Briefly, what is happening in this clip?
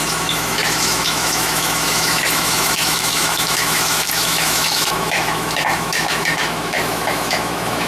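Chopped chili paste of shallots, tomato, peppers and bird's eye chilies sizzling as it drops into hot oil in a saucepan.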